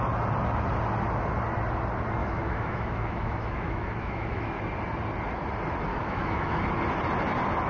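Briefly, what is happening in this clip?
Jet airliner engines at taxi power, a steady broad rumble that swells and eases several times.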